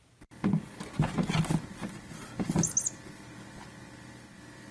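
A cat pawing and batting at something on a cardboard box: a quick run of taps, knocks and scratches over the first three seconds, with one brief high-pitched squeak about three seconds in.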